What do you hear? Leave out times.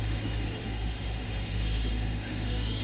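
Volvo EC210D excavator's diesel engine running steadily under load while the bucket digs into dirt.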